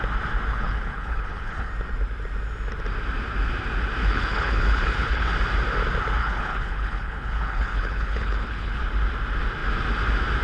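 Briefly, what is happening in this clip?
Wind buffeting the microphone of a camera mounted on a paraglider harness in flight.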